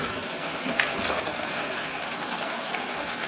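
A large pot of water at a rolling boil with penne cooking in it, bubbling steadily, with a few faint light clicks as a utensil stirs it.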